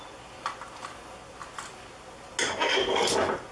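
A plastic Longworth chuck being handled and fitted: a few light clicks, then about a second of loud rattling and scraping about two and a half seconds in, and another click near the end.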